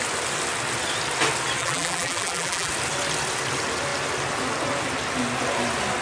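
Steady watery hiss of a lidded aluminium pot of gillbaka fish curry simmering on a stove, with one faint click about one and a half seconds in.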